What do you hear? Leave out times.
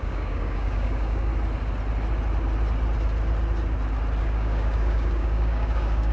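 Heavy diesel earthmoving machinery running hard, a deep steady engine drone whose note shifts up and down a few times.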